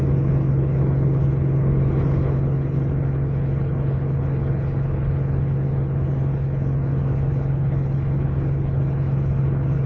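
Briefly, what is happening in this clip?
Helicopter engine and rotors droning steadily, heard from inside the cabin in flight, with a strong low hum.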